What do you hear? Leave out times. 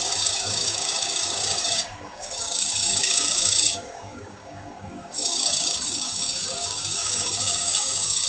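Sandpaper hissing against a turned wooden plate spinning on a lathe at about 680 rpm.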